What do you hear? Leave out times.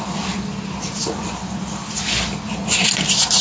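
Foam suction-cup darts scraping and clicking as they are pushed into the plastic barrel cylinder of a toy dart blaster.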